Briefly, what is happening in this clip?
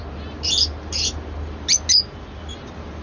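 Lovebirds chirping.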